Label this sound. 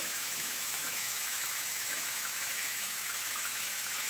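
frying fish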